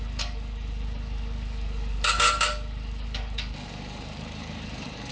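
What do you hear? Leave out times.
Volvo 945 engine idling through a freshly fitted stainless exhaust, heard at the rear silencer.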